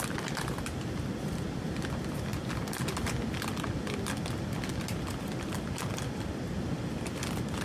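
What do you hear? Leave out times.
Irregular small clicks and crackles from hands handling something, over a steady low background hum.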